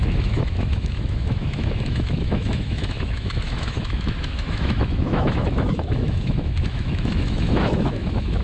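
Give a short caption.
Wind buffeting the microphone of a camera on a mountain bike riding fast down a dirt and gravel trail, with tyre rumble and the knocks and rattles of the bike over bumps.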